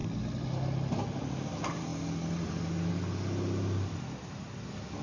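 Pickup truck engine running barely above idle while it hauls a 50-foot cabin cruiser on its trailer up the boat ramp: a steady low hum that drops away about four seconds in, with a couple of light knocks.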